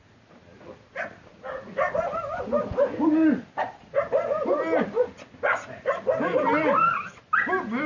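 A dog barking and yelping in quick runs of short calls, starting about half a second in and growing louder toward the end.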